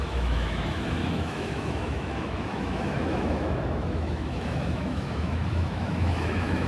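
City street traffic: a steady rumble and wash of passing vehicles.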